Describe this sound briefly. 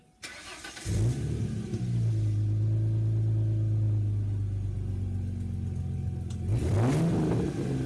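Straight-piped 3.8-litre V6 of a 2002 Ford Mustang revving.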